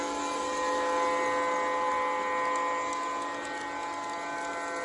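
O gauge model trains running on Fastrack O27 track: a steady rolling rumble of wheels and motors, with a hum of several steady tones over it that eases a little after about three seconds.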